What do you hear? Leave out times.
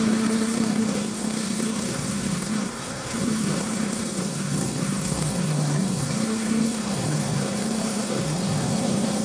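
Lortone TS-10 10-inch trim saw's water-cooled green crimped diamond blade cutting through soft lepidolite, a steady motor hum under a hissing cutting sound.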